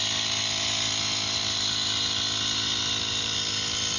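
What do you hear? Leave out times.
Small engine of a backpack power sprayer running steadily at one speed, a droning whine with a strong high hiss, slowly growing fainter.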